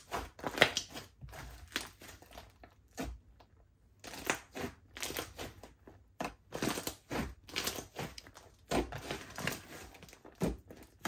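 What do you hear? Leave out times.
Slime being squished and kneaded by hand.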